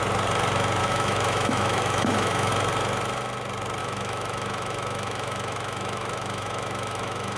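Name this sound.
machine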